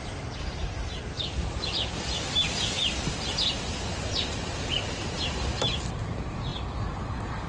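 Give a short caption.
Small birds chirping, a run of short quick high chirps over a low steady outdoor rumble.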